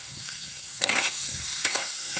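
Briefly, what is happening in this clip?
Diced potatoes frying in hot ghee in a steel kadhai, a steady sizzle.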